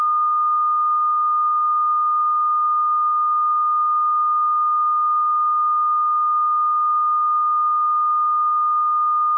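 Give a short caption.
Broadcast line-up test tone played with SMPTE colour bars: a single pure tone held at one pitch and one level without a break, the reference signal for setting audio levels before the programme.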